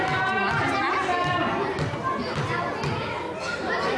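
Indistinct voices of spectators and children talking and calling out, several at once, in a gymnasium, with a few short thuds.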